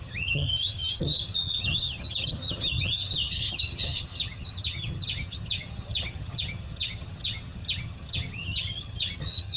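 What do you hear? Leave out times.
Oriental magpie-robin singing.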